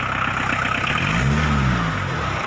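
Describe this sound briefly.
Hindustan Motors Contessa diesel engine idling.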